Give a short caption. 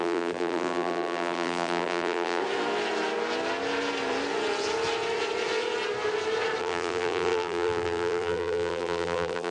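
A pack of 600cc outlaw micro sprint cars racing, their 600cc motorcycle engines at high revs, running together without a break, the pitch rising and falling as the cars lap.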